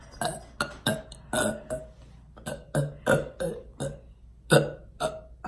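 A girl burping in a rapid run of many short, small burps, about fifteen in six seconds.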